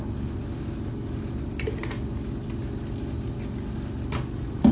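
Steady low mechanical hum throughout, with a few light clicks around two seconds in and a sharper knock near the end as hair-product containers are handled.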